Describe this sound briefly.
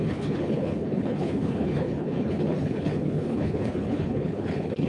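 Amrapali Express passenger train running at speed over a steel truss girder bridge, heard from an open coach doorway: a loud, steady rumble and clatter of wheels on rails.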